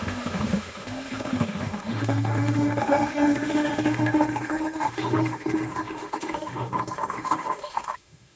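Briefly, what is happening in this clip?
Water pouring from the cut end of a bamboo pipe into a bamboo cup.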